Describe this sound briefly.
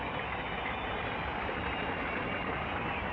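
Large fireworks display going off continuously: a dense, steady rumble and crackle of many charges at once, with no single bang standing out.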